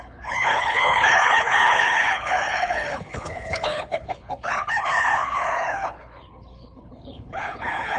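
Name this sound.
rooster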